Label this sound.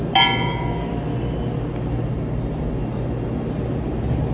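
clink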